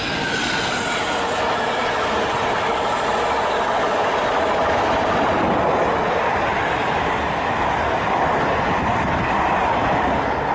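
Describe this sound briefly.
An ÖBB Taurus electric locomotive hauling a train of passenger coaches passes at speed.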